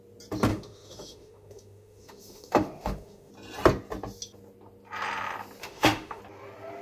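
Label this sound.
mixing bowl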